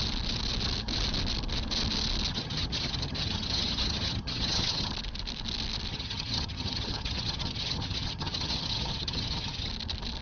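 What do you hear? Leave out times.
Motorcycle riding noise.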